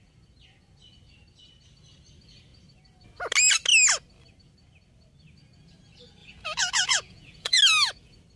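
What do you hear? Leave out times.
Indian ringneck (rose-ringed) parakeets calling.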